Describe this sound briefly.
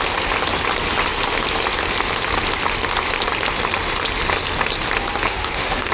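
Large stadium crowd applauding, a dense patter of many hands clapping that slowly dies down.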